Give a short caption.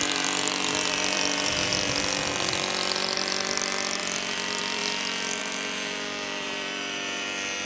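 Small model-aircraft engine buzzing steadily as a radio-controlled model plane flies.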